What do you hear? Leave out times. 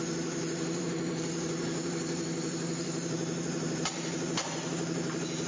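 Hydropneumatic flash butt welder welding steel window sections.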